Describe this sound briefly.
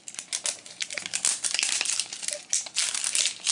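The foil wrapper of a Funko Marvel Battleworld Battle Ball is crinkled and peeled off by hand, making a dense, continuous run of crackles.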